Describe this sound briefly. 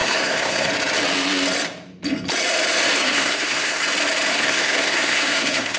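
Cordless drill spinning a hole saw that cuts through the sheet-metal radiator support, a steady grinding whir.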